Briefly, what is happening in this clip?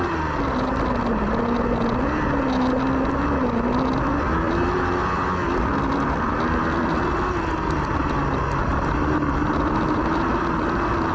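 Autocross buggy's Kawasaki ER-6 parallel-twin engine running hard at race pace, heard from the cockpit.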